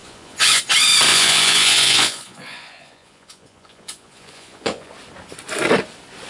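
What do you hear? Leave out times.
Cordless drill driving screws into a wooden frame.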